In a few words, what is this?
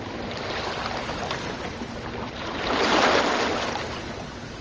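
waves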